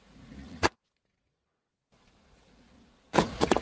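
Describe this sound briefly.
Car tyre rolling over and crushing small objects on asphalt.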